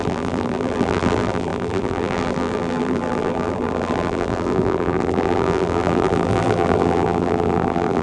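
Outboard engine of a Robalo 2220 center-console boat running past at speed. It is a steady drone that grows louder toward about six and a half seconds in and then eases, over the wash of water and waves.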